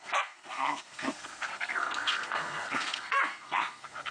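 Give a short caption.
Scottish terrier puppies barking and yipping in play: a run of short, sharp barks.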